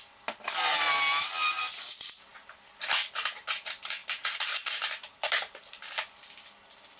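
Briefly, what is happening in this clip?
Power drill running in loud bursts.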